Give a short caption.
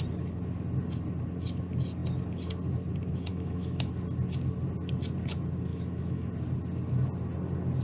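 Carving knife slicing shavings from a small basswood ball: a stream of short, crisp snicks of the blade through the wood, irregularly spaced, over a steady low hum.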